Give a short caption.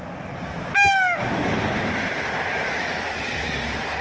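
An electric locomotive sounds one short horn blast.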